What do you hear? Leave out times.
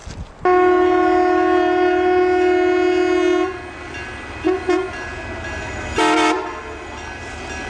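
Diesel locomotive's air horn sounding a chord in a series of blasts.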